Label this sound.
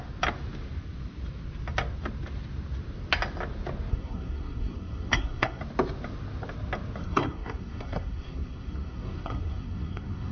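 hand tools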